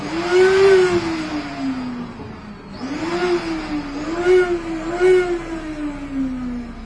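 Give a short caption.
Electric air blower of a balloon-stuffing machine running.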